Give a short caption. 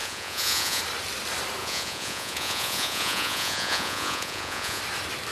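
A freight train of tank cars rolling past, its steel wheels running on the rails with steady noise and a few brief high-pitched surges.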